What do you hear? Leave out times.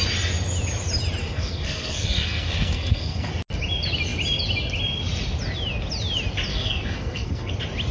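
Small songbirds chirping, with several rapid trills repeating many times and overlapping calls throughout. A few brief low thuds stand out as the loudest moments.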